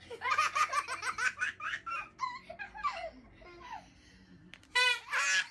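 A toddler's belly laughter, in quick repeated bursts, easing off briefly in the middle, with a loud, bright burst of laughing about five seconds in.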